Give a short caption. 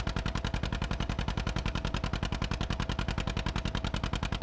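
1952 John Deere B tractor's two-cylinder engine running with a rapid, perfectly even popping exhaust.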